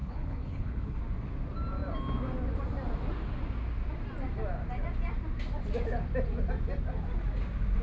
Guoxing 1st St., Hualien City - Sitting intersection
Station regional environmental sounds, In front of a convenience store, Traffic Sound, Binaural recordings, Sony PCM D50+ Soundman OKM II
Hualian City, Hualien County, Taiwan, 5 November 2013